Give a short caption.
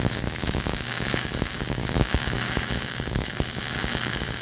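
MIG (GMAW) welding arc on steel, fed with 0.035 ER70S-6 wire, giving a steady crackling sizzle through one long continuous bead.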